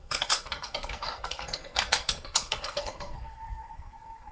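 Typing on a computer keyboard: a quick run of about twenty keystrokes over about three seconds, then it stops.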